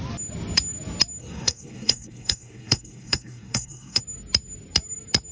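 A steady series of sharp knocks, about two and a half a second and speeding up slightly near the end, with a faint high whine behind them.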